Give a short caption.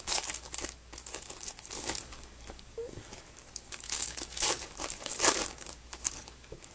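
Foil trading-card pack wrapper crinkling and tearing as it is opened by hand and the cards are pulled out, in irregular bursts of rustling.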